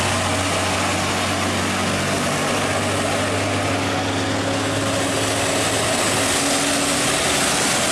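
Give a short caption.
Heavy diesel trucks running close by, the engine note rising as one accelerates.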